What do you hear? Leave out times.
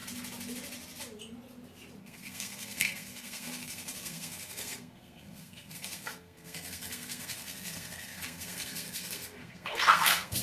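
Water sloshing and splashing as loose Lego bricks are washed by hand in a basin of water.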